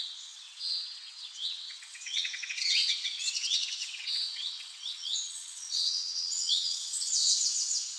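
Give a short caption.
Several songbirds chirping and singing together, a dense, continuous chorus of quick overlapping chirps and trills.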